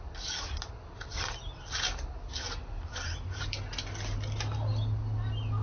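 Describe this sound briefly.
Scandi-grind bushcraft knife slicing through tissue paper: a long run of short, quiet, irregular cutting and rustling strokes, testing the sharpness of the freshly stropped edge.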